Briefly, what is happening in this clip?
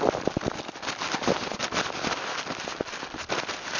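A BASE pilot chute's fabric being folded and scrunched by hand: dense, irregular crinkly rustling with many small crackles.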